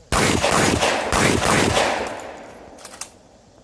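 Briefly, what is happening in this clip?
Semi-automatic shotgun fired in quick strings of several shots, each with a short fading echo.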